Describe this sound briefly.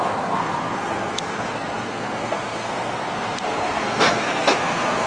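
Steady rush of city traffic and engine noise mixed with an RNLI E-class lifeboat's waterjets churning at its moorings.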